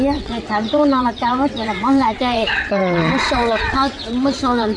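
Chickens clucking in a quick series of short calls, with a longer crowing call a little past the middle.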